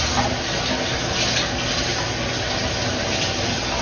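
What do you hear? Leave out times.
Bathroom sink faucet running steadily into the basin, the stream splashing over a small child's hands as she rinses them.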